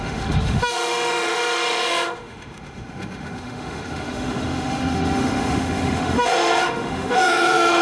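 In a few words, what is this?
diesel locomotive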